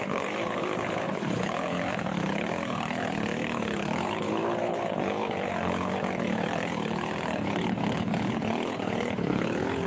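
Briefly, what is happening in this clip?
Quad bike (ATV) engines running and revving, pitch rising and falling.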